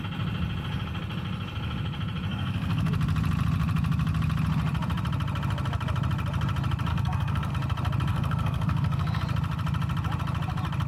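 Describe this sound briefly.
Engine-driven irrigation water pump running steadily, with water gushing from its outlet pipe.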